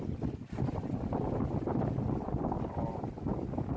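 Wind buffeting the microphone over choppy sea aboard a wooden outrigger fishing boat: a loud, gusty rush, with faint voices in it.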